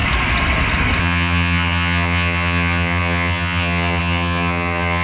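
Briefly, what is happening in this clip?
HO-scale model train rolling along the track, heard from a camera riding on its flatcar: a steady low rumble of wheels and track vibration with a faint steady whine and occasional short clicks.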